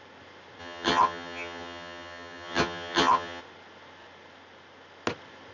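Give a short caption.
Computer mouse button clicking: about six separate sharp clicks, two of them in quick press-and-release pairs, as a text box is clicked and dragged on screen.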